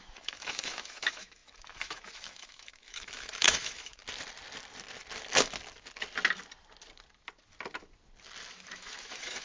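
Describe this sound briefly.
Clear plastic parts bag crinkling and rustling as it is handled and opened, with continuous crackling and a few sharper snaps.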